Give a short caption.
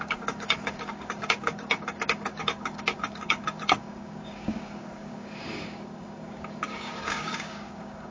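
Wooden hopping kangaroo toy hopping down a sloped wooden test track, its legs tapping the board in a quick clatter of wooden clicks.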